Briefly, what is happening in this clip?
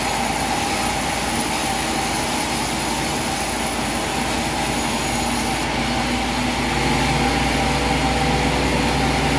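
Band sawmill running steadily, a machine hum with a whirring band saw blade.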